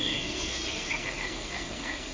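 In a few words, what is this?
frog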